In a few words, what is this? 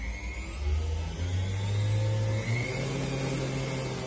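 electric motor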